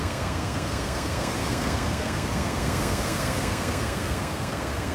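Ocean surf: waves breaking and whitewater washing up the shore in a steady rush, swelling a little about halfway through.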